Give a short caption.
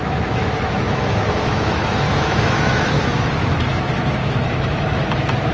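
Steady low vehicle rumble, like a car or passing traffic, with a few faint clicks.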